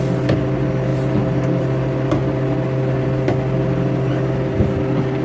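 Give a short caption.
Harvest Right home freeze dryer humming steadily, its refrigeration unit running. Sharp clicks and knocks come over the hum as the metal trays, the chamber door and the touchscreen controls are handled.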